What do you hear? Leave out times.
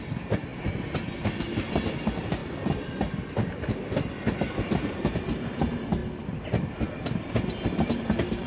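Passenger coaches of a departing express train rolling past, their wheels clicking over rail joints in a dense steady rhythm.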